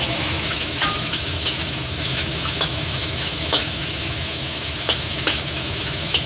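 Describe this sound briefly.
Pork chops sizzling steadily in hot oil in a wok.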